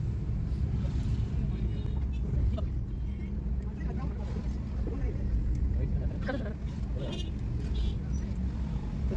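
Steady low rumble of a Mitsubishi car's engine and tyres heard from inside the cabin while driving through slow city traffic, with snatches of voices over it.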